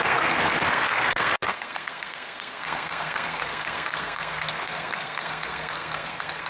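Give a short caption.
Audience applauding a choir performance.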